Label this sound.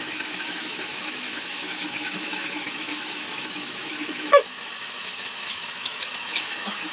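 shower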